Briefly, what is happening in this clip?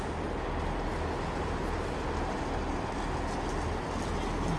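Northern diesel multiple unit idling steadily in the station, waiting to depart, with a constant low engine hum.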